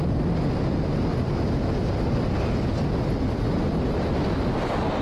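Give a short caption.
A vehicle driving along a road, heard from inside through an open window.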